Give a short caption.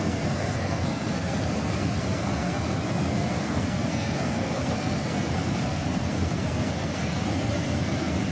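Water rushing through the open spillway gates of Katepurna Dam and churning in the river below: a steady, loud rush from a large flood release.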